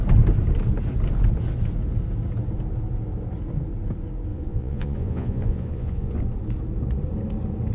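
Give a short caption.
Low engine and road rumble heard inside a moving car's cabin.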